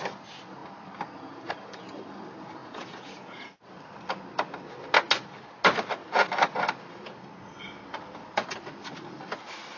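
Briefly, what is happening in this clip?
Scattered clicks, taps and scraping from hands working against a plastic fender liner while feeding a rock-light wire through a freshly drilled hole.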